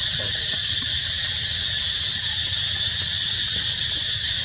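A steady, high-pitched droning hiss with a low rumble beneath it, unchanging throughout.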